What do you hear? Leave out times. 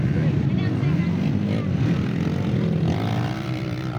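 Several small underbone motorcycle engines revving and running, with crowd voices throughout.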